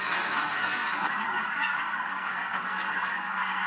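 A huge flock of geese, mostly snow geese, calling all at once in flight: a dense, steady chorus of many overlapping calls with no gaps.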